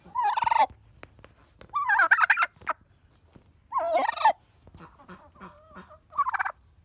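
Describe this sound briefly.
Male turkey gobbling over and over.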